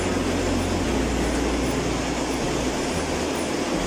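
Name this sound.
freight train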